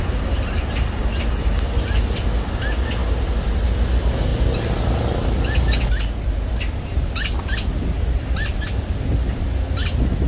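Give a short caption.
Small birds chirping and calling outdoors, many short high chirps over a steady low rumble of outdoor ambience.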